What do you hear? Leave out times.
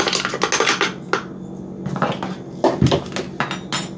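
Fine stainless steel mesh sieve of ground spice being shaken and tapped to sift it.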